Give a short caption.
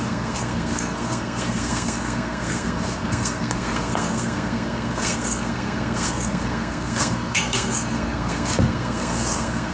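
Pastry blender's wire blades scraping through flour and lard and knocking against a stainless steel mixing bowl while the fat is cut in for pie crust: an uneven run of soft scratches with a few sharper clinks.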